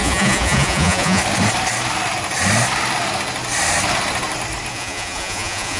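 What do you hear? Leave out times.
Carbureted inline-six running on its first start after sitting for about seven years.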